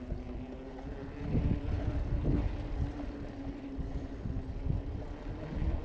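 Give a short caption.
Bicycle riding along a sealed path: a steady tyre hum that drifts a little in pitch with speed, under low rumbling wind buffeting on the microphone that gusts several times.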